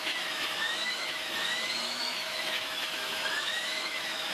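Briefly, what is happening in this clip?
Shark upright vacuum cleaner running through its hose and wand over bedding.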